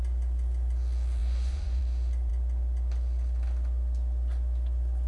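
A steady low hum at an even level, with a few faint ticks over it.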